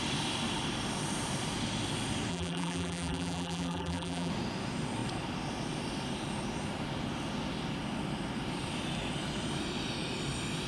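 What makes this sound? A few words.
propeller aircraft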